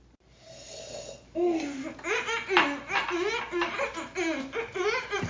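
A girl laughing: a long run of short, pitched giggling bursts starting nearly one and a half seconds in.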